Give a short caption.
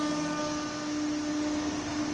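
Automatic tool-change CNC router spindle cutting a wood panel.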